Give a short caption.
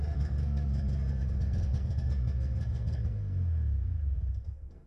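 An engine idling steadily.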